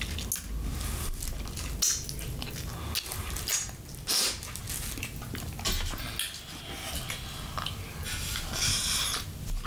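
Close-up mouth sounds of eating: lip smacks and wet finger-sucking with many short sharp clicks, and a slurped sip from a cup near the end.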